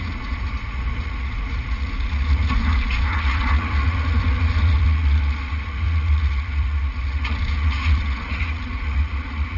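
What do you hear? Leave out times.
Suzuki four-wheel drive driving along beach sand, heard from an outside-mounted camera.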